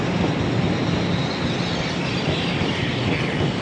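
Taiwan Railway EMU500 electric multiple unit rolling past at a platform as it runs into the station: steady wheel-on-rail rumble with a low, even hum, and faint high whistling sweeps near the end.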